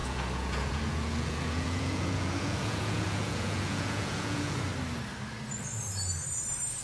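Side-loader garbage truck's diesel engine pulling away, the revs rising and then falling back, and the engine growing fainter as the truck moves off near the end.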